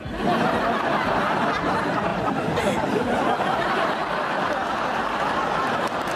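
Studio audience laughing and applauding, swelling up sharply about half a second in and holding loud and steady.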